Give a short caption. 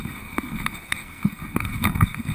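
Hiking boots scuffing and stepping on rock, with clothing rustling and a low rumble of wind on the microphone.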